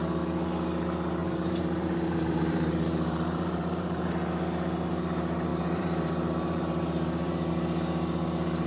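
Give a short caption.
John Deere 1025R compact tractor's three-cylinder diesel running steadily at working speed while a rear-mounted mower cuts dry corn stalks.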